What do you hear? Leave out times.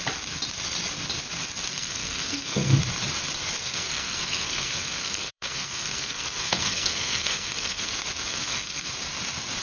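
Pounded shallot, garlic and chili paste sizzling steadily in hot olive oil in a steel wok, stirred with a spatula that scrapes and taps against the pan.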